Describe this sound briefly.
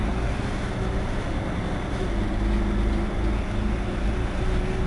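Irisbus Citelis 18 articulated city bus idling at a stop: a steady low engine hum with a higher tone held above it.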